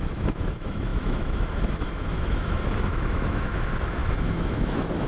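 2023 Kawasaki Ninja 650 parallel-twin motorcycle ridden at highway speed, heard from the rider: a steady, loud rush of wind on the microphone over the engine running.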